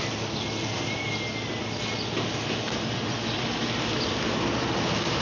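Steady mechanical hum with a thin high whine running through it, broken by a few sharp light clicks, once at the start and twice around two and a half seconds in.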